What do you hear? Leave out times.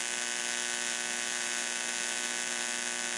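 AC TIG welding arc from a Lincoln Electric Aspect 230 set to a 60 Hz AC frequency, running a bead on cast aluminum.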